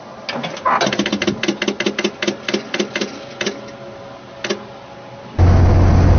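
SU electric fuel pump ticking: a fast run of sharp clicks, about seven a second, that then spaces out to single ticks about a second apart, the usual pattern of the pump filling the carburettor. About five and a half seconds in, the steady cabin drone of the Morris Minor at motorway speed comes back in.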